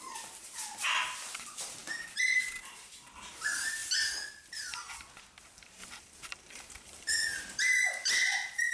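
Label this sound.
puppy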